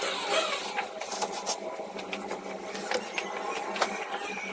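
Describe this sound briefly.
Cotton bed sheets rustling as they are pulled over a mattress and handled.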